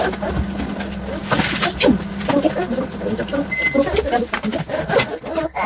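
Scattered small children's voices and short household knocks and clicks, over a steady low hum that stops about two seconds in.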